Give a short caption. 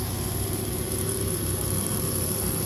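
Corded electric microneedling pen running against the scalp with a steady low buzz.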